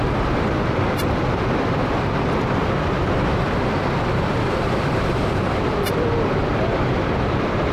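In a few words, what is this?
airport ambience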